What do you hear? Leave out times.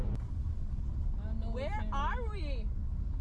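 Steady low rumble of road and engine noise heard inside a moving car's cabin, with brief bits of voice now and then.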